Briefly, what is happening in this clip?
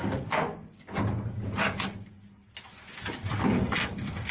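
Corded electric drill boring through the sheet-steel floor pan to drill out spot welds, its motor pitch sagging and recovering as the bit bites.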